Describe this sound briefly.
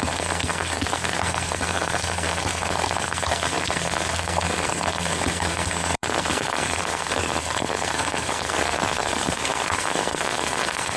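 Wooden pestle pounding salad ingredients in a clay mortar.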